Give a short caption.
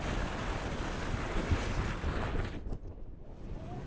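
Wind buffeting a following skier's camera microphone, mixed with the hiss of skis carving over groomed snow at speed.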